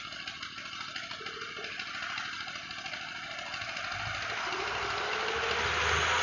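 SANY crawler excavator's diesel engine and hydraulics running with a fast, even clatter. About three and a half seconds in it works harder: a deep hum and a rising whine come in, and the sound grows louder toward the end.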